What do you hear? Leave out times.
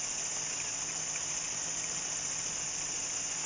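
Diablo carbide-tipped 1½-inch hole saw cutting through 1-inch-thick steel plate, the drill running steadily with a squeal from the cut. A loud continuous hiss of compressed air is blown onto the cut to clear the shavings from the groove.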